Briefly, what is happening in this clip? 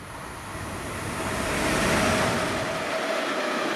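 Electric locomotive hauling a container freight train passing close by.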